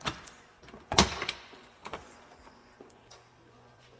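A metal side compartment door on an ambulance body being unlatched and swung open: a few sharp clicks, the loudest a clack a little over a second in.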